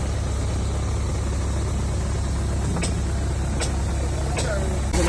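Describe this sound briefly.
Heavy-equipment diesel engine running steadily at idle, with a few faint clicks.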